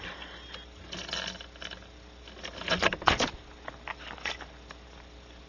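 Irregular scratching, rustling and clicking in a few clusters, loudest about three seconds in, over a steady electrical hum.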